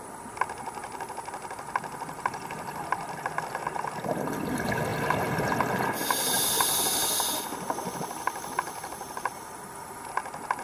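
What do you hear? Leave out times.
Scuba diver's regulator breathing heard underwater.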